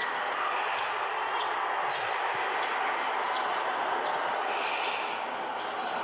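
Steady outdoor rushing noise with short, high bird chirps repeating about every half second.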